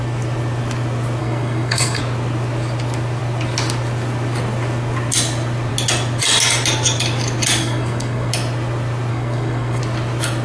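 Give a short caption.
Scattered small clicks and taps from hands handling the label applicator's tamp head, mounting bracket and air-line tubing.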